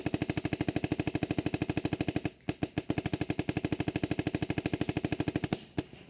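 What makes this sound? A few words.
paintball marker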